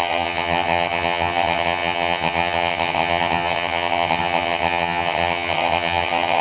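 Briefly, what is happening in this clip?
Steady, unchanging machinery hum with a hiss over it.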